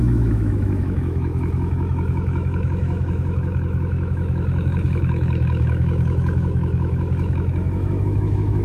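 Dodge Charger idling steadily, a low engine drone from its quad exhaust tips.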